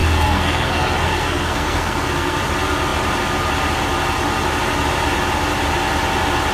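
Motor of a vintage ceiling-mounted bathroom heater fan running with a strong low hum, a rushing fan noise and a thin high whine that drifts slightly lower. The fan motor's bearings are worn.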